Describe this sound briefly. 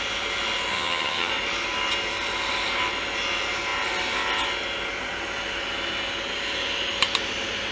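Wood lathe running while a turning tool cuts down a small bocote tenon: a steady hum under a scraping cutting noise.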